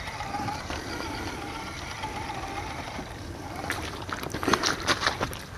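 Axial Deadbolt 1/10-scale electric RC rock crawler's motor and gears whining faintly and wavering as it crawls over snowy ground. From about four seconds in, a run of sharp crackles and crunches of leaves and twigs being stepped or driven over.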